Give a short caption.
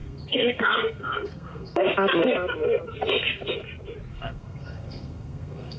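Choppy, voice-like fragments coming in three short spells from a modified amplifier speaker running a ghost-box (spirit box) program, over a steady low hum.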